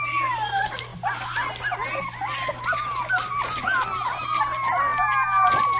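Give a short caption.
Young Rottweiler puppies crying, several at once: a run of short whines and yelps with a few long calls that fall in pitch.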